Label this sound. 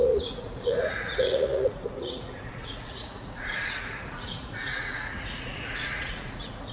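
pigeon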